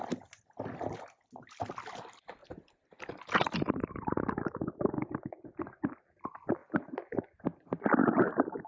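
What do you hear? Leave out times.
Lake water sloshing and gurgling around a camera held at and below the surface, muffled and coming in uneven surges.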